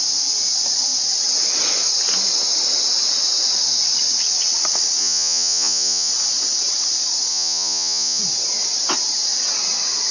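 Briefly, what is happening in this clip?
Steady high-pitched insect chorus from the surrounding forest, with scattered faint clicks and snaps of small movements on the ground.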